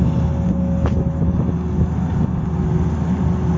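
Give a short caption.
Tata Hitachi crawler excavator's diesel engine running steadily under digging load.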